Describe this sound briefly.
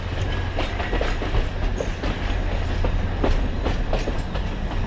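Narrow-gauge Alishan Forest Railway train running, heard from on board: a steady low rumble with the wheels clicking over the rail joints.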